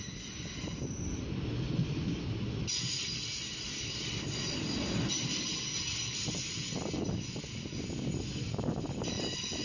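Double-deck passenger train rolling slowly past at close range, its wheels squealing with several high tones at once from about two and a half seconds in until they cut off near the end, over a steady low rumble of wheels on the rails.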